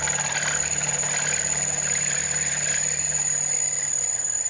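CNC milling machine spindle running with its end mill cutting into an aluminium plate: a steady machining noise with a constant high whine over it. The low hum drops away near the end.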